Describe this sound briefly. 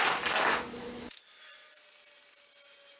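Wet hand-sanding of a steel wakizashi blade.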